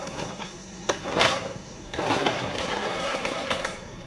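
Black plastic sewer hose storage tube knocking and scraping as it is set down and slid along the concrete under an RV: one click about a second in, a louder scrape just after, then a longer stretch of scraping.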